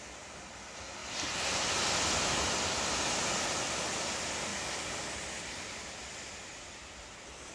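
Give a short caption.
Sea waves breaking on a pebble beach.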